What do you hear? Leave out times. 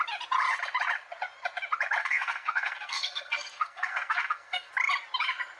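A recorded bird-lure track of many overlapping bird calls, played loudly through horn loudspeakers driven by amplifiers. It is a dense, continuous chorus of quick, repeated chirping calls.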